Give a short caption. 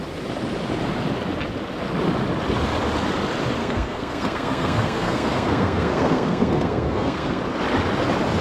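Waves breaking and washing against a rock jetty, with wind buffeting the microphone.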